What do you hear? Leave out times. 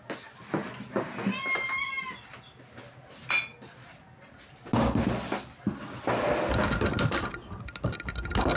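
Close handling noise.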